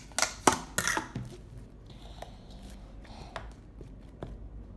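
Thin clear plastic tub and lid being handled, giving several sharp plastic clicks and crackles in the first second and a half, then fainter scattered clicks as slime is pressed into the tub.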